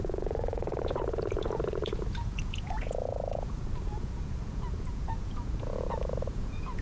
Malton, UK - frogs and toads ...
common frogs and toads in a garden pond ... xlr sass on tripod to zoom h5 ... time edited unattended extended recording ... background noise from a cistern filling up ..?